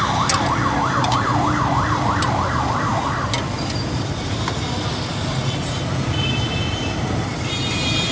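A vehicle siren wailing in fast rising-and-falling sweeps, about four a second, that stops about three and a half seconds in. Beneath it runs the steady low hum of a motorised stirrer churning peanuts and jaggery in a metal pot, with a few clicks.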